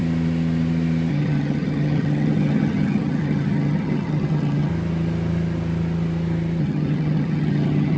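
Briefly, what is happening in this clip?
Caterpillar 3406E inline-six diesel of a Peterbilt 379 running steadily under way, heard inside the cab, holding an even pitch.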